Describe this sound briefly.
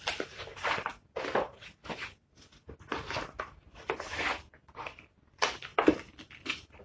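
Pages of a wallpaper sample book being leafed through by hand: a quick, irregular run of rustling swishes and flaps as the thick paper sheets slide and turn.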